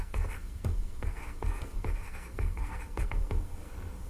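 Stylus tapping and scratching on a tablet's glass screen as a word is handwritten: an irregular run of light ticks and short strokes.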